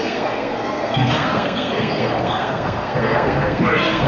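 Background voices murmuring in a large gym hall, with a dull thump about a second in.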